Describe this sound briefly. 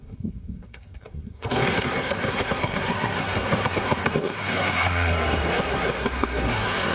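2006 Kawasaki KDX 200's two-stroke single-cylinder engine being kick-started.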